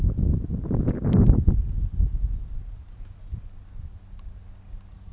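Wind buffeting the camera microphone: an uneven low rumble that swells to its loudest about one and a half seconds in, then eases off.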